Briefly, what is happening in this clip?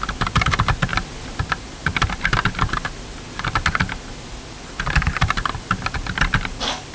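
Two-handed typing on an ON THE 15 mechanical keyboard with TECSEE Pudding switches and Doys PBT keycaps. Quick runs of key clacks follow one another, with short pauses between them.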